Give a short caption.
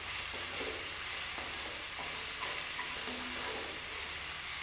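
Onion-tomato masala with freshly added salt, turmeric and red chilli powder sizzling in mustard oil in a kadhai, stirred with a wooden spatula that scrapes and taps the pan.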